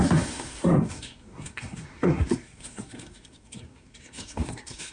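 Scraping and rubbing of hands handling cut snake eggs in a plastic tub on a plastic grid: several short, uneven bursts, the loudest at the start, about a second in and just after two seconds in.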